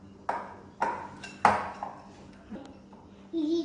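Metal utensil clinking against a glass mixing bowl while stirring thick cake batter: three sharp ringing clinks about half a second apart, then lighter taps. Near the end a child's voice is heard briefly and the utensil strikes the bowl once more.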